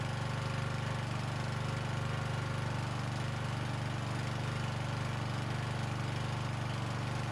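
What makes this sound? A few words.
lawn tractor engine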